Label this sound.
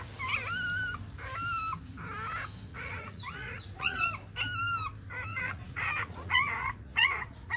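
puppy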